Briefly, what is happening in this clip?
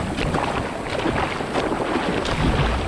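Wind on the microphone mixed with sea surf.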